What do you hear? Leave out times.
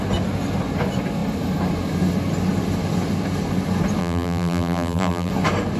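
Heavy diesel engines of an MST crawler excavator and a Komatsu D85EX bulldozer running steadily under load. Frequent metallic clanks and rattles from the steel crawler tracks and the working gear.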